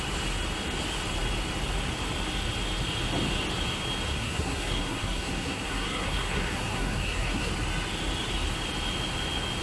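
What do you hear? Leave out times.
Steady low rumble with a hiss over it, a constant background noise with faint high tones coming and going.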